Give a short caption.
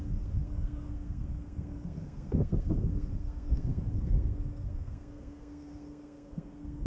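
Wind buffeting the microphone while riding an old fixed-grip double chairlift, over a steady low hum from the running lift that drops out now and then.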